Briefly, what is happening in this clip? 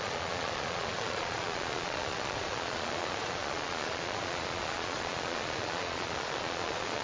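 Steady, even rushing noise, like hiss or running water.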